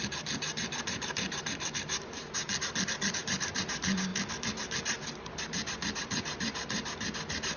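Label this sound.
sandpaper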